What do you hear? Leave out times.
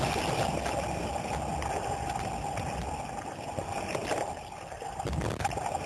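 Steady, muffled rush of water moving over a GoPro's underwater housing, heavy in the low end.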